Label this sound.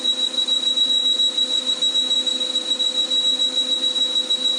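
lathe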